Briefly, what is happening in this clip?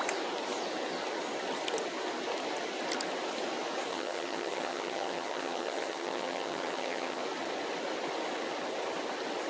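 Steady rush of river water flowing past rocks.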